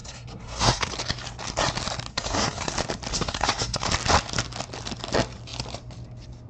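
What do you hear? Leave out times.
Foil wrapper of a 2013 Panini Certified football card pack being torn open and crinkled by hand.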